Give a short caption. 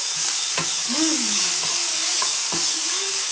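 Vegetables frying in oil in a frying pan.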